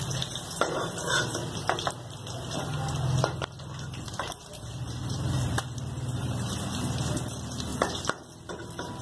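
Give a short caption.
Fish pieces frying in hot oil in an iron kadhai, sizzling steadily, while a metal spatula scrapes and clicks against the pan and a steel plate as the fully fried pieces are lifted out one by one.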